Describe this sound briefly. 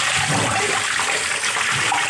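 Water pouring and splashing steadily onto a soapy tiled floor and into a floor drain, rinsing away the suds.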